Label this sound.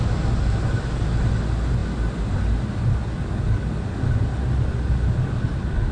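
traffic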